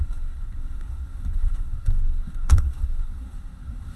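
Computer keyboard keystrokes as a numeric passcode is typed in: a few scattered key clicks, the loudest about three-quarters of the way through, over dull low thumps.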